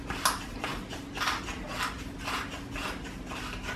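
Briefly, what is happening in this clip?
Hand-twisted pepper mill grinding black pepper.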